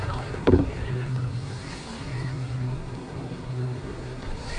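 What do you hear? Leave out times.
Handling sounds in a plastic kayak: a scattering of short knocks and clunks from gear and the spinning rod and reel against the hull. Under them runs a steady low hum.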